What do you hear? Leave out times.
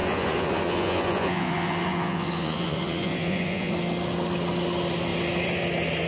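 Heavy construction machine's diesel engine running steadily, a constant droning hum with a noisy mechanical wash over it.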